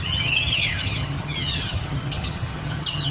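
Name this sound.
bird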